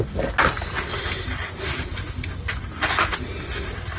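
Hands handling a large plastic craft transfer sheet with its paper backing: faint rustling with a few short taps and clicks as the sheet is turned over.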